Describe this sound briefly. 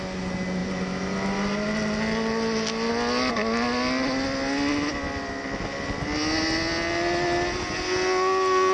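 BMW S1000RR's inline-four engine heard from a camera on the bike at speed.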